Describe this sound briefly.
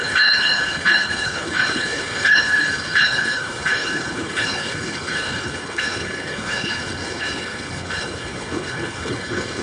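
GO Transit bilevel commuter train running through the station, its cars rumbling under high-pitched metallic squealing.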